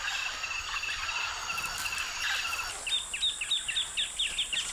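Amazon rainforest ambience: a steady high drone of insects, and from about three seconds in a fast run of short falling chirps, about seven a second.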